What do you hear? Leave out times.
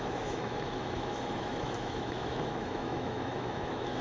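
Steady, even background noise with a faint constant tone running through it and no distinct events: the room's ambient hum and hiss.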